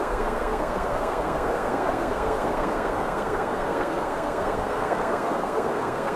a very quick visit with the pecos river.
zoomh4npro
NM, USA